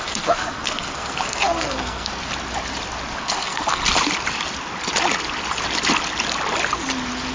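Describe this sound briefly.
River water flowing steadily, with scattered short splashes and knocks.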